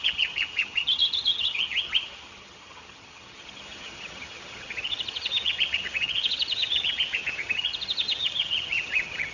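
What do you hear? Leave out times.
Black-throated honeyeater singing: rapid trilled notes grouped in repeated phrases that rise and fall in pitch, in three bursts with short pauses between them.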